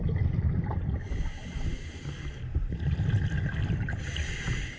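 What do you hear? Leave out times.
Scuba diver breathing through a regulator underwater, heard through the camera housing.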